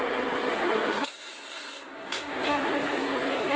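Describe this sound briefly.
A steady machine hum, with light metal clinks and scraping from a large wrench being worked on parts in a steel bench vise. The hum drops out briefly several times.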